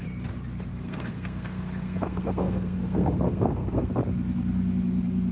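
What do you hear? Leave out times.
Lexus SC300's 2JZ-GE inline-six running steadily at idle, soon after a cold start.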